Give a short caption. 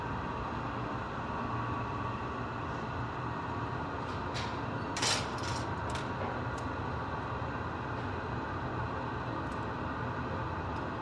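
Steady roar of a gas-fired glassmaking furnace, with a few sharp clicks of metal tools against the punty rod and glass.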